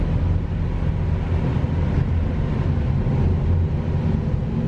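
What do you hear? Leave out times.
MAZ-206.945 city bus on the move, heard from inside the passenger cabin: a steady low engine and drivetrain rumble with a faint steady whine above it.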